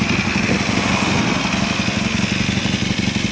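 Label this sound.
motorcycle engine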